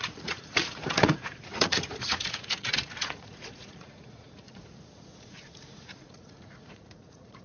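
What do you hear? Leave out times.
Handling noises from a landing net and a catfish on a boat deck.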